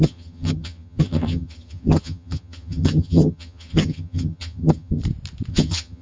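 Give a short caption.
Handling noise of a camera being juggled.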